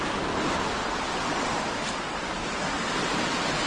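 Small waves breaking and washing up a gravelly sand beach: a steady rush of surf.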